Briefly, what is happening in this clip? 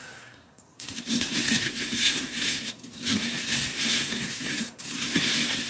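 A pile of small metal charms in a glass dish, stirred and sifted by hand.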